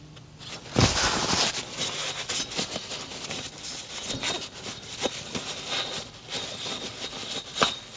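Paper towel rubbing and crinkling as it wipes the top deck of a freshly fitted aluminium two-stroke cylinder, with a light knock about half a second in and another near the end.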